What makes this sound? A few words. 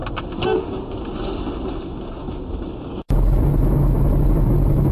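car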